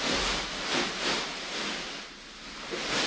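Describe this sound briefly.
Plastic packaging film and bags rustling and crinkling as they are handled and pulled apart.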